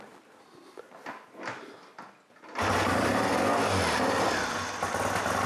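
Triumph Daytona 500 parallel-twin motorcycle engine kick-started on tickled carburettors. It catches on the first kick about two and a half seconds in, revs up, then settles into steady running. Before it fires there are a few faint clicks and knocks.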